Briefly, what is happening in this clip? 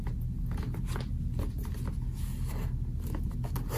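Leather lace and a metal lacing needle being worked through a baseball glove's lace holes.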